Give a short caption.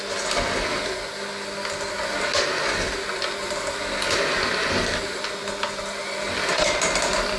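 Electric hand mixer running with its beaters working through thick dough in a stainless steel bowl.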